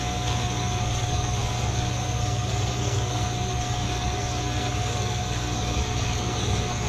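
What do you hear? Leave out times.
Old Broan ceiling exhaust fan running loud, a steady rush of air over a low motor hum and a thin whine.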